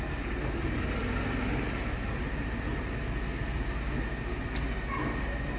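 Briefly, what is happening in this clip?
Fire engine's motor running with a steady low rumble.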